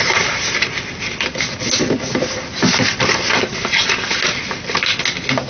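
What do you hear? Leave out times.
A sheet of paper being folded and creased by hand on a desk, with irregular rustles and crisp creasing strokes as each corner is folded in to the center.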